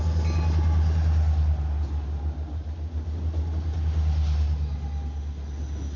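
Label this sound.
freight train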